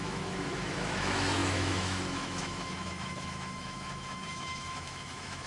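Steady hiss of a gas welding torch as a motorcycle muffler is welded with filler rod, over an engine running in the background that fades out about halfway through.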